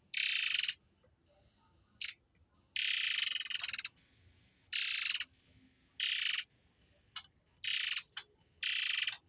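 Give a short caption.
Caged murai air (air mancur) songbird singing sharp, high-pitched 'tembakan' phrases.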